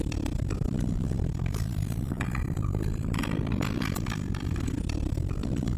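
Steady low rumbling noise with scattered faint clicks and clatter, and one sharp click about four seconds in.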